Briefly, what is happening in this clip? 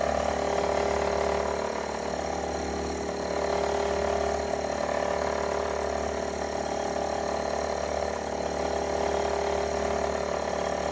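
Metalworking machine tool running steadily, a gear-driven mill or lathe machining a part, with a whine of several steady tones.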